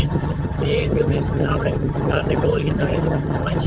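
Steady low rumble of a moving motorcycle with wind buffeting the microphone, under a man's talking voice.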